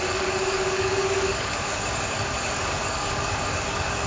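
Boeing 737 simulator's engine sound spooling up as initial takeoff thrust is set: a steady low rumble with a faint whine that climbs slightly over the first second and a half, the engines settling at a stable setting before full takeoff thrust.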